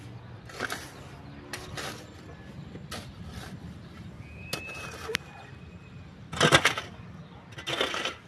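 Metal shovel blade scraping and chopping into dry, stony earth in a series of separate strokes, the loudest about six and a half seconds in.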